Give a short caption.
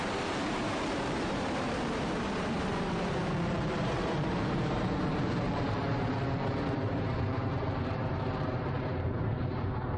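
Rocket Lab Electron rocket lifting off, its nine Rutherford first-stage engines making a loud, steady rumbling roar.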